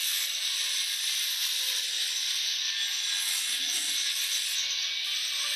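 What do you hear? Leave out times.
Handheld angle grinder grinding metal, its disc held steadily against the part. It makes a continuous, high-pitched grinding hiss.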